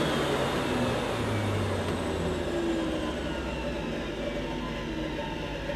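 Hoover Sensotronic System 3 vacuum cleaner motor winding down after switch-off, its whine falling steadily in pitch and fading away.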